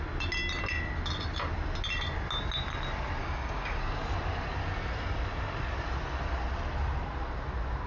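A quick run of glassy clinks, each ringing briefly, from about half a second in to about three seconds in, over a steady low rumble.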